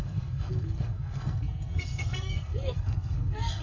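Camper van driving slowly over a gravel road, heard from inside the cab as a steady low rumble of engine and tyres. Faint voices sound over it.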